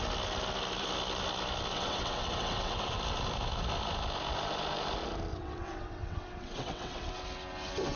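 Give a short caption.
ASP 61 four-stroke glow engine of an RC model plane in flight, running steadily. It makes two fly-bys.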